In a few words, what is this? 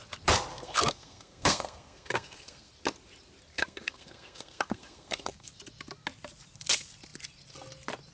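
kitchen knocks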